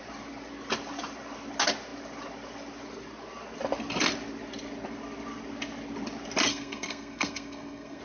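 Handling noise on a phone's microphone: a few sharp knocks and rubs as the phone is picked up and moved, over a faint steady hum.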